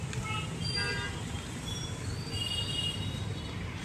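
Steady low rumble of distant road traffic with a few short, flat horn toots, one about a second in and more around the middle.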